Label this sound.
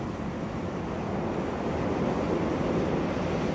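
ocean waves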